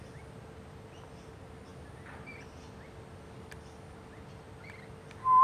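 Crested pigeon giving a single short whoop near the end, a note that holds low and then sweeps sharply upward. Faint, scattered chirps of small birds run underneath.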